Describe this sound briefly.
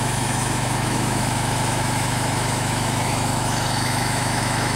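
Wheel Horse garden tractor's engine running steadily while its front-mounted snowblower throws snow.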